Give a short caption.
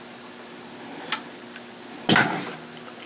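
Small clicks and knocks of the 3D printer's plastic extruder head being handled and lifted off its carriage.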